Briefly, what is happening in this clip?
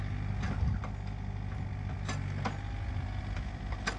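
Diesel engine of a Komatsu 2.8-ton mini excavator running as its boom and arm are worked, the engine note swelling and easing with the hydraulic load. Occasional sharp metal clanks sound over it.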